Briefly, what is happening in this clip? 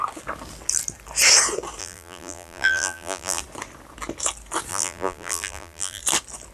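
Close-miked mouth sounds of eating panta bhat (water-soaked rice) by hand: steady chewing and crunching of crisp fried sides. A few louder, longer wet slurps come as watery rice is taken from the fingers.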